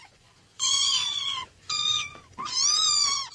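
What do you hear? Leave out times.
Kittens mewing over and over.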